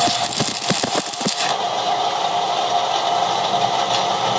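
Arc-welding crackle and sizzle from a stick electrode laying weld on a broken hydraulic jack body. The arc breaks off about one and a half seconds in, leaving a steady machine hum.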